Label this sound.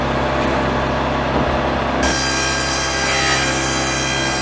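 sawmill saw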